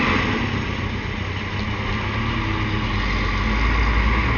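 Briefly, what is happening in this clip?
Suzuki Hayabusa's inline-four engine pulling away.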